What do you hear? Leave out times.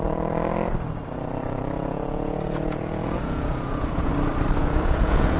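Honda CBR125R's small single-cylinder engine heard from the rider's position under heavy wind noise on the camera microphone.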